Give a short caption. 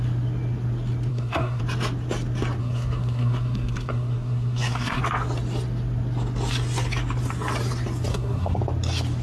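Pages of a large paperback comic book being turned and handled: scattered paper swishes and soft taps against a wooden table, over a steady low hum.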